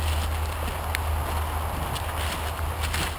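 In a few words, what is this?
ATV engine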